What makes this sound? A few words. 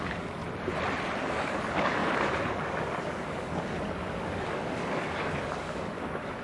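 wind and waves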